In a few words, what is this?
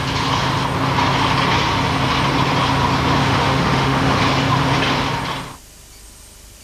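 car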